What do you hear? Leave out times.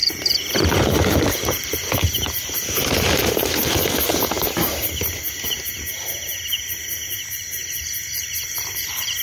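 Night-time chorus of crickets and other insects, several steady high trills at once, one of them pulsing.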